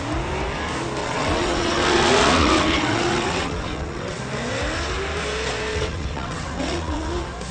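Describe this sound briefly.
Drift cars in a tandem run sliding through a corner, engines revving up and down with tyre squeal.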